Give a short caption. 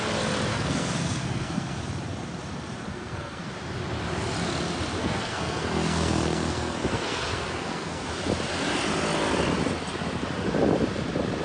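Busy city street traffic: motor vehicles passing close by one after another, engine noise swelling and fading over a steady roadway hum.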